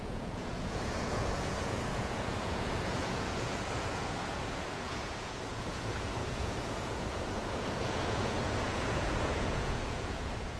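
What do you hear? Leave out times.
North Sea surf breaking on a beach.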